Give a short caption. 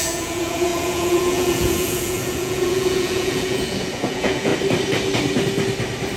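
Train running on the rails.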